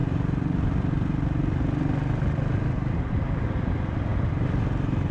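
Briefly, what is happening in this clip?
Yamaha SR500 single-cylinder engine running steadily while riding at speed, under a constant rush of wind.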